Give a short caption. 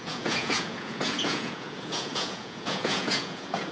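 Freight train of container flat wagons rolling past, the wheels clattering over rail joints and points in a stream of sharp clicks.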